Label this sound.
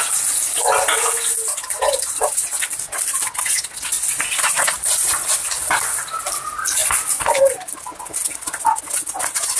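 animal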